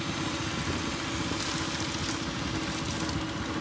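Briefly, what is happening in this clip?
An engine running steadily at an even idle, with a couple of faint clicks.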